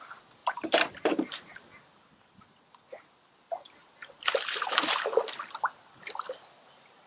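A hooked carp thrashing in a landing net at the water's edge as it is landed, splashing and sloshing in bursts: a few sharp splashes about half a second in, then a longer, louder spell of splashing about halfway through.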